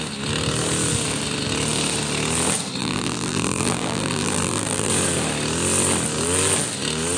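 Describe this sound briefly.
Backpack two-stroke brush cutter running as it cuts grass.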